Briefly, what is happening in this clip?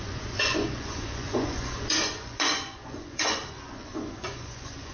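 A metal spoon clinking and scraping against a nonstick wok while green chillies are stir-fried.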